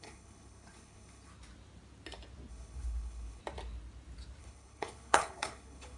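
Small thin plastic cups being set down on a table: a few scattered light clicks and taps, the two sharpest near the end.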